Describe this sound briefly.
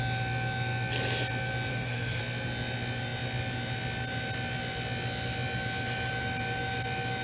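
Electric motor of a vehicle lift's hydraulic pump running steadily, a constant hum with a high whine over it, as the car is raised.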